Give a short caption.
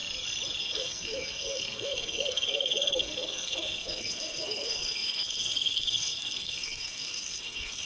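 Night insects such as crickets chirping in steady repeating trills and pulses.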